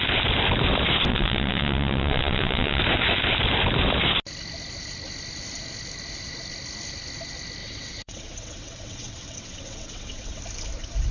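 Loud rustling and crackling in dry leaf litter close to a trail camera's microphone, as an armadillo forages, for about five seconds. It cuts off sharply and is followed by a much quieter stretch with faint, steady high-pitched tones.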